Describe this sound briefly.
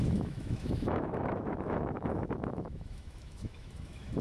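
Wind buffeting the microphone of a camera riding on a moving bicycle, with the rumble and knocks of the ride over the road surface and passing street traffic.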